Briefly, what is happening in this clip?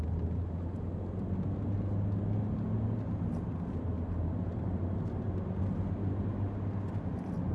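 Engine and road noise inside a Mini hatchback's cabin while driving.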